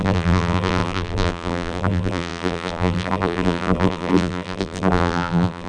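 Mountain bike riding over a rough dirt trail: a steady run of irregular knocks and rattles from the tyres and frame hitting roots and stones, with wind rushing over the microphone.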